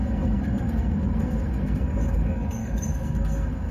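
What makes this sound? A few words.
train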